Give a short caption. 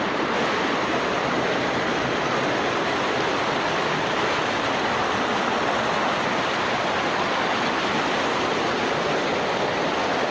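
A mudflow's flash-flood torrent of muddy water rushing past, a loud, steady, unbroken rush of turbulent water.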